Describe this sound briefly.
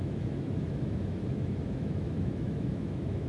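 Jet airliner cabin noise heard at a window seat: the engines and the rush of air over the fuselage make a steady low rumble that does not change.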